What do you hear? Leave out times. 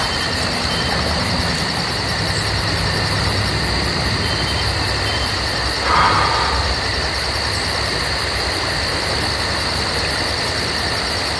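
Insects, crickets or similar, chirping in a steady rapid high trill, over a low steady motor hum.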